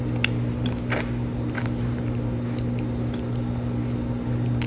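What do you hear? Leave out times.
Baby gnawing and mouthing a plastic spinner toy: a few small sharp clicks and wet mouth sounds, over a steady low hum.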